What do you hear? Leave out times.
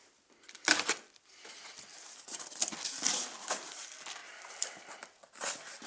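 Packing tape ripped off a cardboard box and the flaps pulled open: a string of sharp rips, with scraping and rustling cardboard between them.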